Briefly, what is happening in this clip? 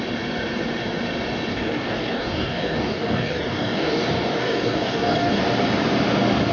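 Passenger coaches of a departing EuroCity train rolling past, pushed by a DB Class 101 electric locomotive at the rear.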